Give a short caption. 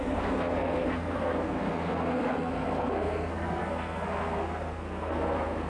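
Military helicopter flying past, its rotor beating steadily and low.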